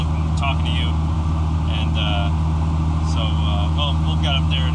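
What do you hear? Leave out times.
Car engine running at a steady cruise with road noise, heard from inside the bare cabin of a roll-caged race car.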